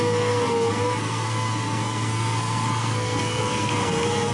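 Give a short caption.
Diesel engine of a Cat 307.5 amphibious excavator running steadily at working speed, its pitch dipping briefly now and then as the machine works.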